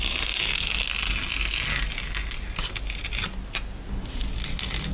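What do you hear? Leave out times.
Masking tape being peeled off watercolour paper, in four long pulls with small clicks and rustles between them.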